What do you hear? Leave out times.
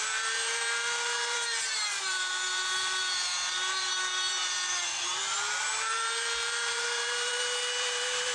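A high-speed handheld power tool cutting into a plastic Wiz-z-z-er spinning top.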